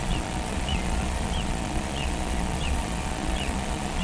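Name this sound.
background hum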